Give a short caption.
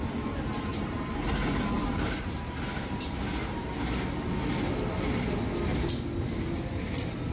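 A diesel-electric locomotive rumbles past.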